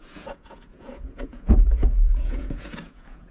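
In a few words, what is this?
scraping tool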